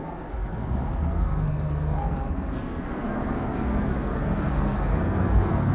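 Street traffic with a motor vehicle's engine running close by, a low steady hum that grows louder over the last few seconds.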